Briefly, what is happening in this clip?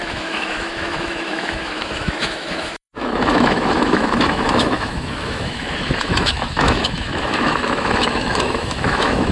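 Mountain bike ridden over a track, heard from on the bike.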